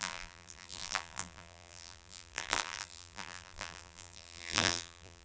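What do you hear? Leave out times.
Advent calendar packaging being handled: a string of short crinkling and tearing rustles.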